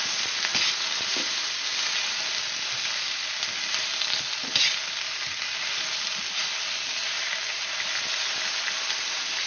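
Sliced onions and bell peppers sizzling steadily in hot oil in a stainless steel skillet, being cooked down until tender. Metal tongs toss them, scraping and clicking against the pan now and then.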